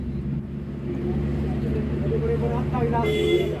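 Background voices of people talking over a low steady rumble like passing road traffic, with a brief higher-pitched sound near the end.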